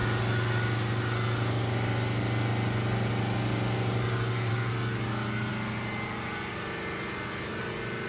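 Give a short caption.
A motor yacht's engines running underway at speed: a steady low drone, mixed with wind and rushing water from the wake.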